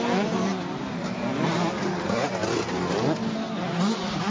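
Several 125cc two-stroke motocross bikes racing together. Their engine notes rise and fall and overlap as the riders open and close the throttle through the turns.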